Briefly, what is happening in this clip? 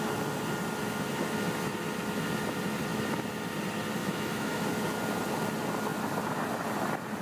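Motorboat running at speed across open water: a steady engine hum under rushing wind and water, with gusts of wind buffeting the microphone.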